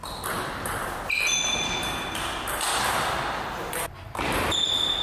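Table tennis play in a hall: light knocks of the ball, and several high-pitched squeaks, each up to about a second long.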